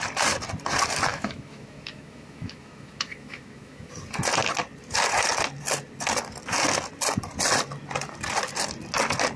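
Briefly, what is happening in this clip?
Hard white stones clicking and clattering against one another as a hand stirs and lifts them in a cardboard box. The clacks come in busy bursts.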